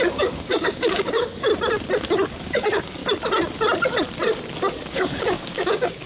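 A pack of African wild dogs calling in a dense run of short, high, chattering calls, several a second: the excited calls of a pack abandoning its kill to an approaching lion. The calls thin out near the end.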